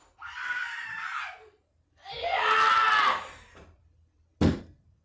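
A person screaming twice, each scream lasting over a second, the second louder, then a single sharp loud thump about three-quarters of the way through.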